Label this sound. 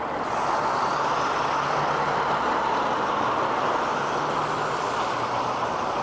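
jet engine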